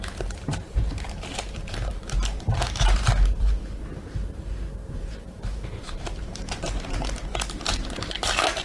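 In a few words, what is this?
card pack wrapper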